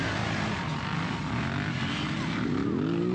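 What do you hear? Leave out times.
ATV engines revving and accelerating hard in a pack, their pitch swinging up and down as the throttles open and close.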